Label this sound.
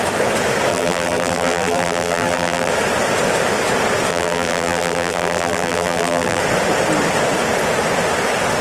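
weir water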